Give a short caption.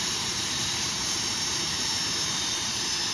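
TS-11 Iskra jet trainer's single turbojet engine running on the ground during an engine test.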